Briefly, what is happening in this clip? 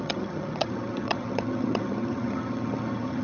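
Steady low engine hum from the high-speed catamaran ferry Ocean Arrow as it comes in to its berth.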